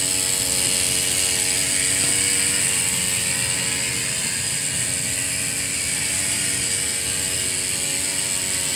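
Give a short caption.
Miniature one-cylinder, single-acting steam engine driving a small model railroad speeder running steadily around its track, with a steady high hiss.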